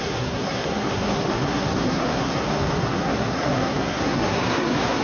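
Ocean surf breaking and rushing steadily on the beach, with wind buffeting the microphone, swelling a little near the end.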